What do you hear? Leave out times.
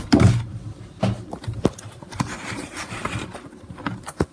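Refrigerator opened for milk: a steady low hum while the door stands open.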